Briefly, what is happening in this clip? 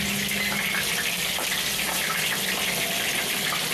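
A steady sizzling hiss with small crackles, fitting meat frying in a pan, together with the steady run of a Ninja Foodi pressure cooker.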